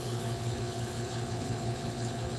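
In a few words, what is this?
box handling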